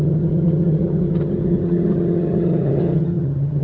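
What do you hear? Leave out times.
Ducati motorcycle engine under way.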